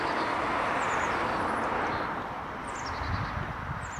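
A vehicle passing on a nearby road, its noise fading away after about two seconds, while a bird gives short, high, falling chirps several times.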